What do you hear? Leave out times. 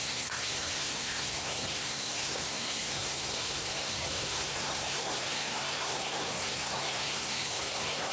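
Steady hiss of background noise.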